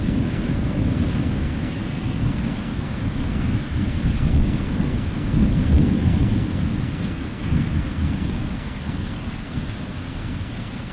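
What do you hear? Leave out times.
Deep, continuous rumbling of distant fireworks and celebratory shots, booms blurring into one rolling rumble.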